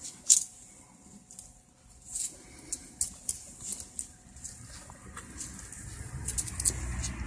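Pennies clicking lightly against each other as they are picked up and stacked by a gloved hand: a scatter of small, sharp ticks, with a faint low rumble building in the second half.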